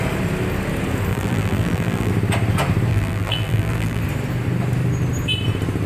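Steady low rumble of motor vehicle traffic, with an engine running, and a couple of short clicks between two and two and a half seconds in.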